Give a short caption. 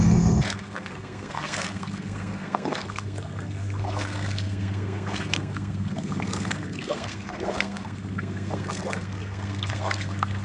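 Sea kayak paddling: water splashing and dripping off the paddle blades in irregular strokes over a steady low hum.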